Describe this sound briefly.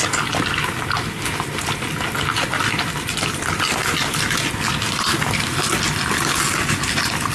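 Pembroke Welsh corgi biting and chewing raw cabbage leaves off a whole head: irregular crisp crunching and crackling of the leaves tearing.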